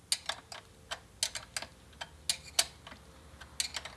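Hand ratchet clicking in short, uneven strokes as bolts are run in to mount an alternator: light metallic ticks, often two or three close together, with brief gaps between.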